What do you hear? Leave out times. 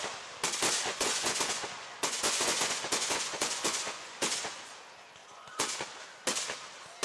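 Aerial fireworks bursting in a rapid barrage.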